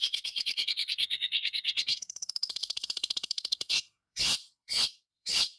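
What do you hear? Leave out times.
Long-tailed shrike (pentet) singing: long, fast chattering runs of high notes, broken by short sharp single calls and brief pauses.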